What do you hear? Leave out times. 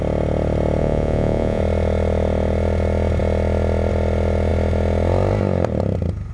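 Suzuki DR650 single-cylinder four-stroke engine with an FMF Powercore exhaust, revved on the stand.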